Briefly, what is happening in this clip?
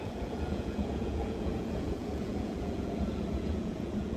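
London Underground Central line 1992 stock train running at the platform with a steady low rumble.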